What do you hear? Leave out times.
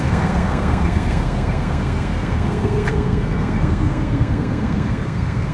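Steady city traffic noise, a low rumble of passing vehicles.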